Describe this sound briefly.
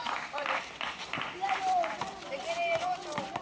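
Basketball players running and dribbling on an outdoor concrete court: irregular ball bounces and footfalls mixed with players' distant calls and chatter.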